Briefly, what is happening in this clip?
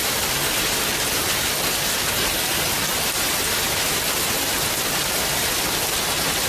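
Rain falling steadily, an even hiss of drops on a surface with no pauses or swells.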